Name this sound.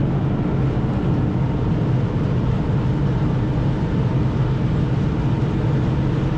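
machine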